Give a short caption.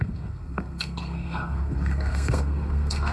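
Close-miked chewing and biting of cooked goat head meat, with many irregular wet smacks and clicks.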